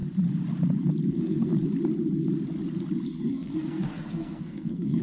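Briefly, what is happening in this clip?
Muffled underwater water noise.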